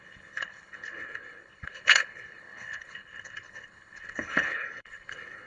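Scattered light metallic clicks and scrapes as the oil drain plug under a Triumph T120R's oil-bearing frame is unscrewed by hand, with a sharp click about two seconds in and a louder knock and scrape about four and a half seconds in.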